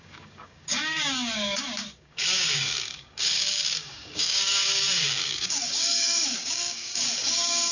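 Robot arm's motors whining and grinding as the arm moves a makeup brush, in about seven bursts of a second or so. The pitch glides up and down within each burst, with short pauses between moves.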